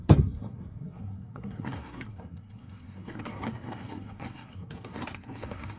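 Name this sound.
plastic bag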